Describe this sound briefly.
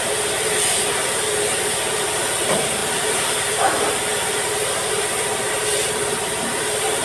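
Compressed-air paint spray gun hissing steadily as it sprays epoxy primer, with a steady tone running underneath.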